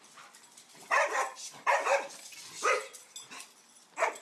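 An agitated dog barking four times, loud, short barks about a second apart.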